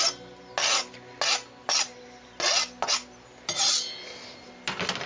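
A knife scraping chopped red onion off a plastic chopping board into a stainless steel saucepan: a quick, uneven series of sharp scrapes and knocks against the board and the pan.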